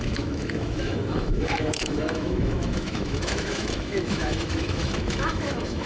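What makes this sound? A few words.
camera shutter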